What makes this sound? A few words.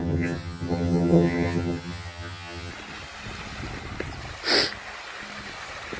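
wind noise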